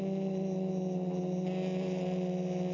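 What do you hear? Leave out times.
DJI Flamewheel F330 quadcopter's four electric motors and propellers, heard up close from the camera mounted on the craft.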